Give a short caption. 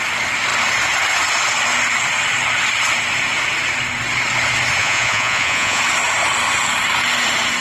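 Ocean waves washing in and out.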